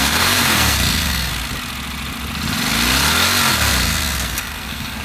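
2016 Honda NC700X's 700cc parallel-twin engine idling, blipped twice on the throttle: the pitch rises and falls back about half a second in and again about three seconds later.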